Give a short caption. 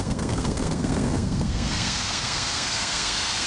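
Aerial fireworks shells bursting in a rapid starmine barrage: dense booms and crackles one after another.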